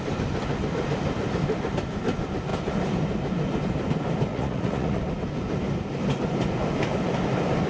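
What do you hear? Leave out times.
Passenger train coaches running along the track, heard from an open carriage window: a steady rumble with clickety-clack knocks from the wheels.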